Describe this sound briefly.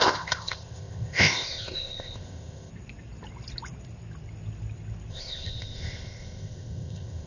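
Streamside ambience: water trickling and a steady high-pitched insect trill, with a few short bird chirps.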